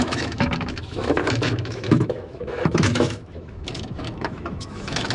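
Irregular clattering knocks and scrapes as a wooden-handled gaff is pulled out from among fishing rods stowed on a boat deck, with rustling between the knocks.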